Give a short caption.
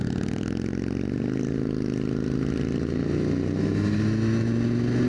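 BMW S1000RR motorcycle engine revving and pulling, its pitch climbing in several long sweeps with a steady rush of noise between them.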